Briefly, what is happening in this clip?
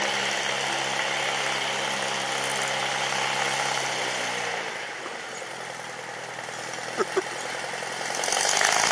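Small aircraft engine with a stub propeller running under load, pushing a wheeled snowplane frame along. The engine and propeller drone fades as the machine moves away.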